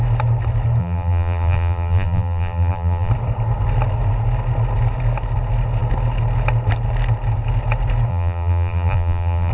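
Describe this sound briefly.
Bicycle tyres rolling over a wooden plank boardwalk: a steady low rumble with many small clicks as the wheels run across the board joints, the vibration carried up through a handlebar-mounted GoPro.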